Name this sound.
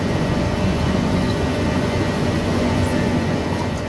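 forklift engine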